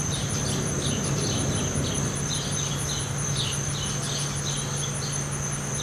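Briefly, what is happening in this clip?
Steady insect chorus of crickets or katydids.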